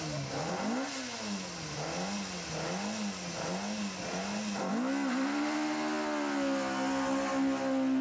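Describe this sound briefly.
Rally cars' engines at full throttle in a hillclimb, several cars one after another. Early on the pitch swings quickly up and down as the revs rise and drop through the gears and bends.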